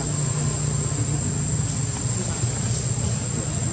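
Insects calling in one steady, unbroken high-pitched tone, over a low steady rumble of background noise.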